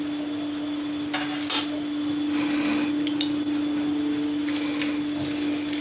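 Wet hands squeezing and pressing fatty minced meat for Adana kebab, with faint squelching, over a steady low hum. A sharp click comes just under two seconds in, and a smaller one later.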